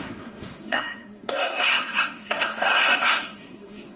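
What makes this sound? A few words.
dishes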